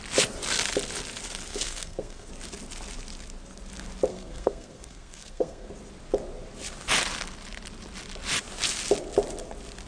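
Marker pen drawing on a whiteboard: faint scratchy strokes and short taps, scattered unevenly, as lines and letters are put down.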